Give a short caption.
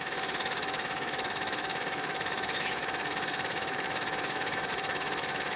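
Film projector running.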